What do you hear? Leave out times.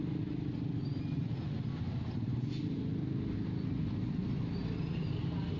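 Road traffic: motorcycle and car engines running as they pass, over a steady traffic hum.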